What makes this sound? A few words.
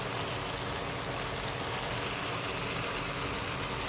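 simmering sauce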